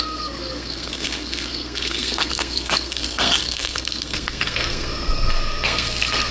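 A rooster crowing twice, once at the start and again near the end, each crow a held call that drops at its close. Scattered clicks and rustling come between the crows.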